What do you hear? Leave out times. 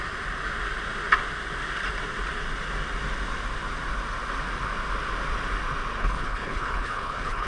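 Whitewater rapid rushing steadily.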